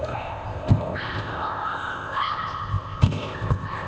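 A volleyball rally in an indoor arena: the ball is struck by hand with sharp smacks at the start, about a second in and again past three seconds. Players' voices call out between the hits.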